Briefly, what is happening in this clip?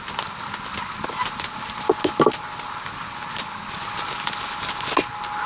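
Distant, scattered sharp snaps and cracks of dry sticks and brush being handled and stepped on, with footsteps on the leaf-littered forest floor.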